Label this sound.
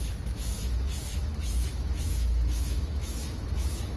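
spray bottle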